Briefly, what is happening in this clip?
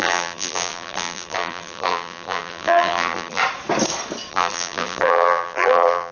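Yellow Labrador retriever barking and yipping in quick succession, excited as it jumps after a helium balloon.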